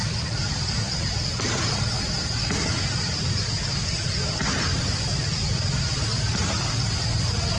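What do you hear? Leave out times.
A steady high-pitched drone of forest insects over a low steady background rumble.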